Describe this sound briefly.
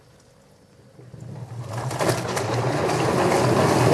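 LG Direct Drive front-loading washing machine in its wash phase.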